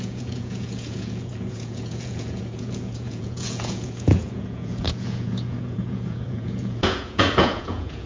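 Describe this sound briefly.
A steady low hum with a few knocks and clatters of pans and bottles.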